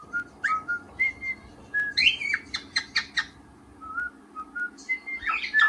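Cockatiel chick whistling and chirping: a run of short, high whistled notes broken by bursts of quick chirps, in the middle and again near the end.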